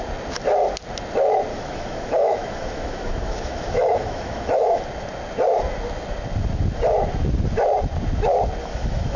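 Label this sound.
dog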